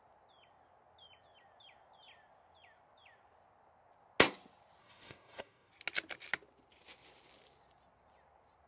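A single shot from a moderated .25-calibre RAW HM1000X PCP air rifle: one sharp crack about four seconds in, followed by several quieter clicks. Before the shot a bird chirps about seven times, in short falling notes.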